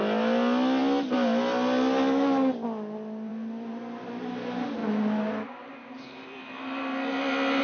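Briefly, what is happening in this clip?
A BMW E30 M3 rally car's engine revving hard, its pitch climbing and falling through gear changes.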